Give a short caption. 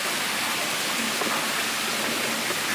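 Wire whisk stirring runny pancake batter in a plastic bowl: a steady wet swishing with faint scattered taps.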